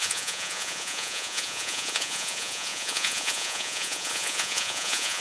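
Sliced chicken breast searing in hot vegetable oil in a pan: a steady sizzle with many small crackles and pops.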